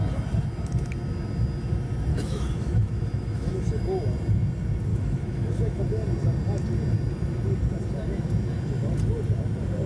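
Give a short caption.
Cabin noise of a Fokker 100 airliner taxiing: a steady low rumble of its jet engines and airframe, with passengers' voices talking in the background.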